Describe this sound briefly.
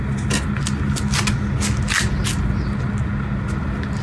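An Alabai (Central Asian Shepherd) puppy mouthing and chewing a paper flyer.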